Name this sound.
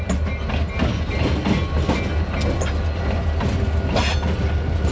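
train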